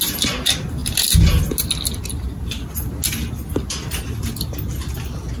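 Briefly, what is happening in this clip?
Toy cars clicking and clacking as a toddler handles them and sets them down: a few sharp clicks.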